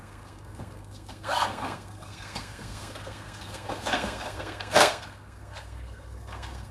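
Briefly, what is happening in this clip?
Fishing tackle being rummaged through for a sinker, over a low steady hum.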